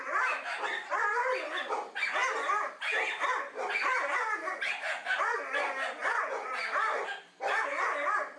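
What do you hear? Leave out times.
Dog fight between a Doberman and a small muzzled terrier.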